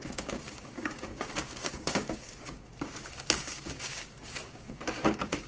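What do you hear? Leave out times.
Cardboard mini-helmet box and its packaging being handled and opened by hand: irregular crinkling with scattered clicks and taps.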